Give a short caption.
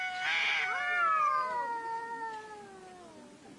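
Two cats yowling at each other in a standoff.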